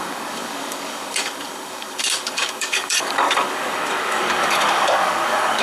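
Light metallic clicks and clinks as the flat metal camshaft locking plate is worked loose and lifted out from the camshaft sprockets of an Audi V6 engine. There is one click about a second in, a quick run of clicks over the next second and a half, then a few faint ticks.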